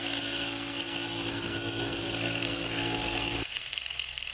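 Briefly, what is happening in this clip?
A BIGTEX texture and mortar spraying machine running, a loud steady machine drone with many held tones.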